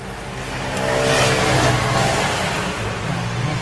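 A motor vehicle's engine running nearby, getting louder over the first second or two and then holding steady.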